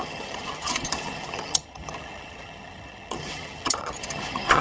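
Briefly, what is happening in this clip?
Small metal clicks, scrapes and rattles at an irregular pace as hands and a small screwdriver work the wires free of an old wall light switch at its plastic electrical box.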